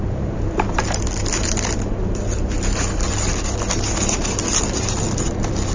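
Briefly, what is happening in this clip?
Plastic packaging crinkling and rustling in the hands: a small zip bag and the wrap around an earbud charging case being handled.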